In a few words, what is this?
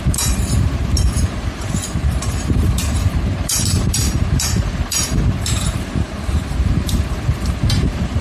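spoon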